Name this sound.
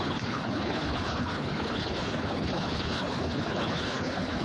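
freight train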